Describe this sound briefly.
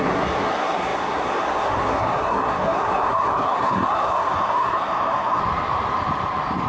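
An Indian Railways WAP-1 electric locomotive gives a short horn blast.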